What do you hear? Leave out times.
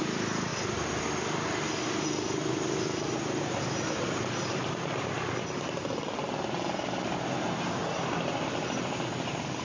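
Street traffic noise dominated by motor scooters running past, a steady, unbroken wash of engine and road noise.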